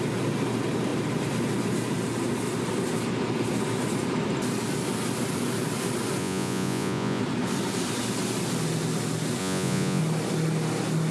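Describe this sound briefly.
Shoe finishing machine running while a leather boot is held against its spinning sanding discs and wheels: a steady motor drone with rough abrasive rubbing, changing abruptly at several points.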